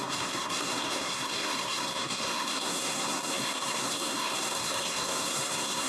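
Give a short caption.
Optimum metal lathe running as a cutting tool turns down a spinning 3D-printed plastic jig: a steady motor hum under the hiss of the cut.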